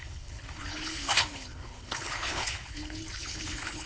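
Water dripping and lightly splashing from a wet nylon cast net as it is handled and dipped at the water's edge, with a few sharp splashes, the clearest about a second in. A faint wavering low tone comes and goes twice in the background.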